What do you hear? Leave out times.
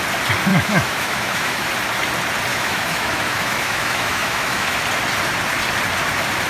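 Steady rain falling.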